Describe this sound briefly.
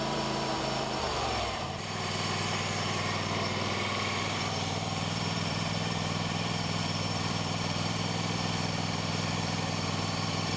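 Kohler Courage two-cylinder lawn tractor engine running steadily just after starting, with the choke cable freshly adjusted to cure hard starting.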